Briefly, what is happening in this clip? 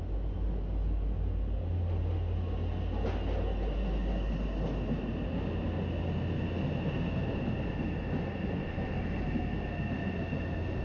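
MBTA Orange Line subway train pulling into the station.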